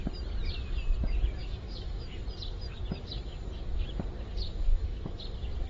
Morning in the farmland, Small rural, Village Message Broadcast Sound, Bird sound